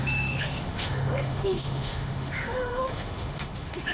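A steady low hum that stops about two and a half seconds in, with a single short high beep shortly after the start, and faint distant voices.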